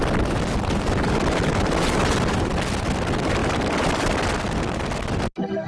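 Loud, harshly distorted noise from an effects-processed audio track, dense across all pitches with no clear tones. Near the end it cuts off suddenly and gives way to a steady organ-like chord.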